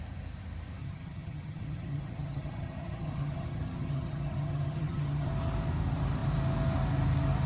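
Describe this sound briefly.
A passing vehicle.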